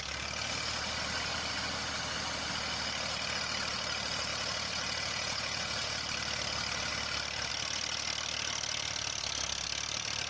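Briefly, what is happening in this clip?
Massey Ferguson 240 tractor's three-cylinder diesel engine running steadily under load as it pulls a heavily loaded straw trolley slowly through mud.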